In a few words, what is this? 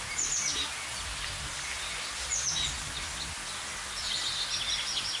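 bird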